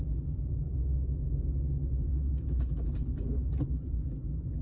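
A small city car's engine idling steadily, heard from inside the cabin, with a few light clicks and knocks about halfway through as the loose gear lever is moved around.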